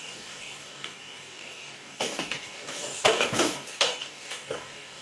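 A cluster of plastic clicks, knocks and rattles from a Brother ink-tank printer as a USB cable is pressed into the cable channel under its raised scanner unit. It starts about two seconds in and is loudest around the middle.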